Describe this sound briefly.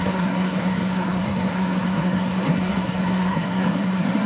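Kubota DC-108X combine harvester's diesel engine running at a constant speed while the machine cuts rice, a steady drone with an even low hum that doesn't change.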